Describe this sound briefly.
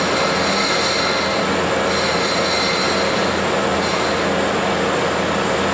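Tube cutoff machine running steadily on stainless steel tube, a constant mechanical hum and whine.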